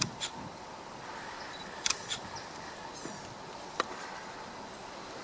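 Camera shutter clicks: two quick pairs of sharp clicks, then a single click, over a steady outdoor background hiss.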